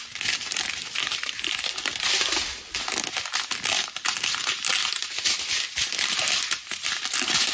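Thin plastic zip bags of diamond-painting drills crinkling continuously as a strip of them is handled and turned in the hands.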